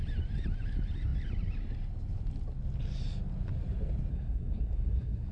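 Fishing boat's engine running with a steady low drone, with wind on the microphone. A brief hiss about three seconds in.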